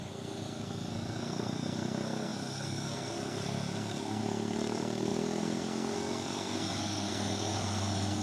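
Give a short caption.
Heavy diesel truck engine labouring at low revs as the truck climbs a steep bend.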